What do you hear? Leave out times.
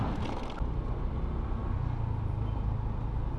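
Riding noise from a Honda Click 125i scooter: its single-cylinder four-stroke engine running steadily at road speed under a constant low rumble of wind buffeting the camera microphone, with a few brief louder swells from passing traffic.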